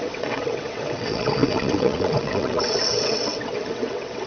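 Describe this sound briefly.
Scuba diver breathing underwater through a demand regulator.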